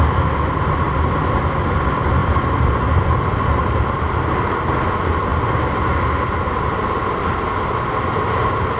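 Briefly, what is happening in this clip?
Steady running noise of a vehicle: an unbroken drone with a constant high tone and a low hum.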